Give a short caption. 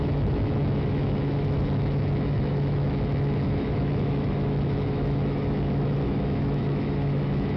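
Airliner turbofan jet engine at takeoff power, heard from inside the cabin: a loud, steady drone with a strong low hum and fainter higher tones throughout the takeoff roll and climb-out.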